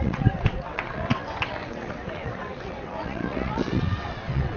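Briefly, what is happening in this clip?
Players and spectators shouting and calling out during a soccer match.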